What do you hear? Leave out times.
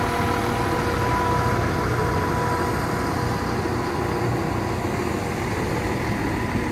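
East Midlands Railway Class 170 Turbostar diesel multiple unit passing slowly, its underfloor diesel engines running steadily with a steady whine over them.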